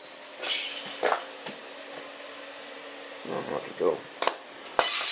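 A few light clinks and knocks, with a faint steady hum through the first two-thirds.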